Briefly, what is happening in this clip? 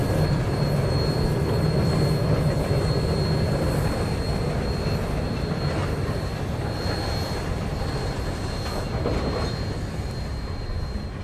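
Western Maryland Shay No. 6 geared steam locomotive working past under heavy smoke, growing louder as it draws near and goes by.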